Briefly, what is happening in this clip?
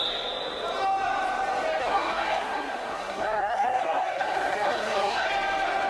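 Indistinct voices of players and spectators echoing in a large indoor pool hall.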